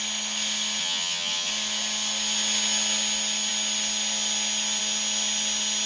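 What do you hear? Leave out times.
Machining-center spindle driving a 1 mm solid carbide micro drill peck drilling under flood coolant: a steady machine whine with several tones over the hiss of coolant spray.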